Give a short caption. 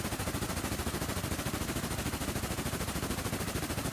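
High-speed rapier loom with a jacquard head weaving at full speed: a loud, continuous, rapid mechanical clatter of the beating and rapier strokes.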